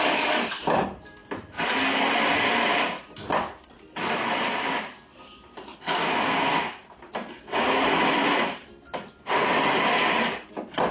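Electric hand blender running in repeated bursts of about a second each, about seven times with short pauses between, as it purées soft baked apples into a compote.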